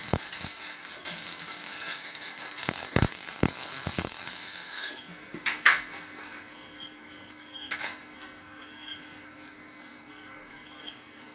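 Electric arc welding on a steel chair frame: a dense crackling hiss that stops about five seconds in. Afterwards two sharp metal knocks, a steady low hum, and crickets chirping.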